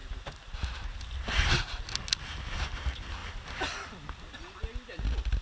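Indistinct voices in the background over a steady low rumble, with short bursts of rustling noise about one and a half and three and a half seconds in.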